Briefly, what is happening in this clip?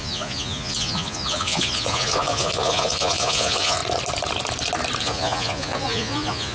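Hens clucking and small birds chirping in rapid high chirps, over soft splashing as handfuls of soaked rice drop into a pot of boiling water.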